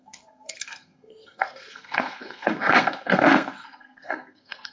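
Cardboard packaging and small plastic pieces being handled: irregular rustles, scrapes and light knocks, with two louder clatters about three seconds in.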